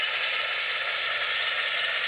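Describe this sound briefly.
HO-scale Broadway Limited Centipede diesel locomotive models running with a long train of coal cars: a steady mechanical whirr and rattle of model wheels and drive on the track.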